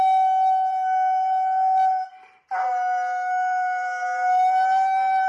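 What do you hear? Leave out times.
Husky howling: two long howls held on one high, steady pitch.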